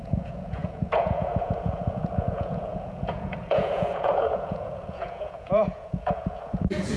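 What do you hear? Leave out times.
Skateboard wheels rolling on smooth concrete, broken by sharp clacks of the board's tail popping and the board landing.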